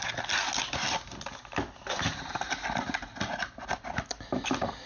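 A cardboard trading-card mini box being opened and the foil-wrapped card pack inside pulled out and handled: irregular crinkling of foil with scattered sharp clicks and taps of cardboard.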